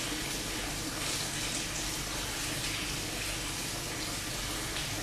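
Tap water running over oranges in a plastic basket as they are rinsed by hand: a steady splashing hiss that cuts off suddenly near the end.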